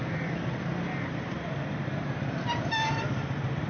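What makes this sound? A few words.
street traffic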